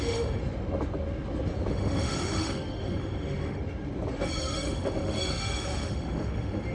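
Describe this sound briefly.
Freight train rolling past with a steady low rumble.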